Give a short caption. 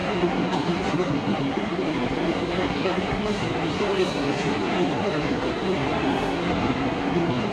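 R142A subway train running at speed through the tunnel, heard from inside the car: a steady, loud wheel-and-track noise with scattered faint clicks.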